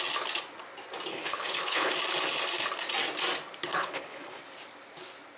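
Electric-motor-driven sewing machine stitching a folded hem: a short run, then a longer run of about two seconds, stopping with a sharp click.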